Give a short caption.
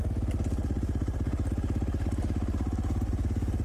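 2017 KTM 450 XC-F's single-cylinder four-stroke engine running as the dirt bike is ridden slowly along a rocky trail.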